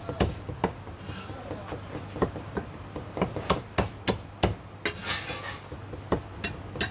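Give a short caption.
Meat cleaver chopping cooked chicken on a thick round wooden chopping block: sharp, irregular knocks.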